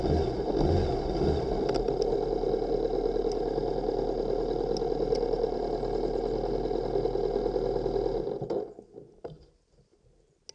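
Motorcycle engine running steadily, then cutting off about eight and a half seconds in, followed by a few sharp clicks.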